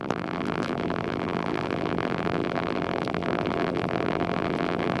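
Škoda-built ChS4 electric locomotive drawing a passenger train slowly into a station: a steady rushing rumble with a faint steady tone running through it. The sound fades in over the first second, with two sharp clicks just after it begins.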